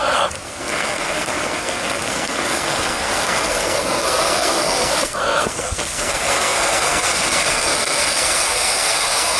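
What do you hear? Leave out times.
A person blowing long, steady breaths into a birch-bark tinder bundle to nurse a char-cloth ember toward flame.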